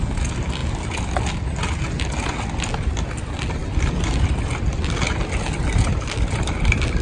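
A child's bicycle with training wheels rolling on a paved path: a gritty rattle with many small irregular clicks, over a low rumble of wind on the microphone.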